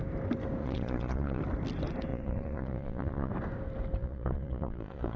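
Gusty wind buffeting the microphone of a camera mounted on an iQFoil windsurf board, with water rushing and spray slapping against board and sail in many short hits. A steady tone runs underneath, breaking off briefly about one and a half seconds in and stopping about four and a half seconds in.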